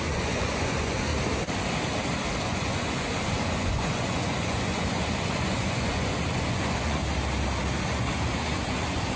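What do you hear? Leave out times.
Steady rush of small waterfalls pouring into a pond, with an uneven low rumble underneath.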